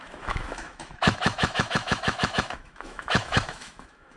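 Airsoft gun firing: a fast string of about ten shots at roughly seven a second, then two quick shots and one more single shot near the end.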